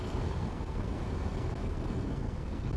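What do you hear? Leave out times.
Yamaha FZS single-cylinder motorcycle engine running steadily at cruising speed, heard from the rider's seat, mixed with a steady rush of wind over the microphone.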